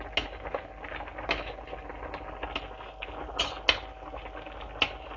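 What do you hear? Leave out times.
Korma sauce bubbling in an uncovered stainless pan, with a metal slotted spatula clicking against the pan as the chicken is stirred.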